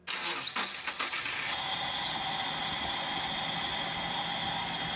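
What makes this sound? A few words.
car engine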